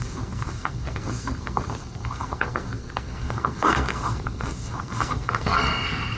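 Handling of a foil dehydrated-ration pouch: scattered small crinkles and taps, a louder brief rustle about three and a half seconds in, and a longer rustle near the end.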